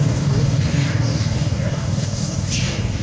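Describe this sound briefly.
Outdoor ambience: a steady low rumble that slowly fades, with a few short, high calls that slide downward in pitch.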